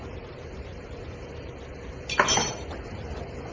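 Damaged sheet-metal front fender of a Toyota Hilux clanking once, briefly, as it is worked loose from the truck, a little under two and a half seconds in, over a low steady hum.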